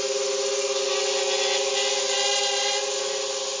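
HGLRC Rekon 3 nano quadcopter hovering close by, its four brushless motors and propellers giving a steady buzzing whine on two held pitches over a hiss of prop wash, easing slightly near the end.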